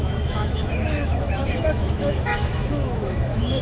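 Busy street ambience: a steady rumble of traffic under the chatter of a crowd, with a vehicle horn sounding briefly near the start and again near the end.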